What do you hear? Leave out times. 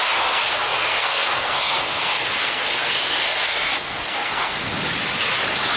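Mitsubishi T-2 jet trainer landing, its twin Adour turbofans heard as a broad rushing jet noise.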